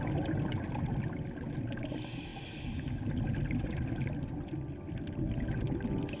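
Scuba diver breathing through a regulator underwater: a low bubbling rumble of exhaled air, with a short hiss of inhalation about two seconds in and again near the end.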